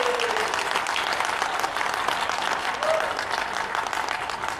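Audience applauding: many individual hand claps, heard distinctly and thinning slightly toward the end, with a brief voice about three seconds in.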